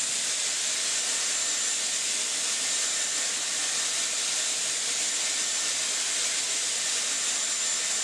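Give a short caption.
Dyson Airwrap running with its curling barrel: a steady rush of air with a thin, high whine.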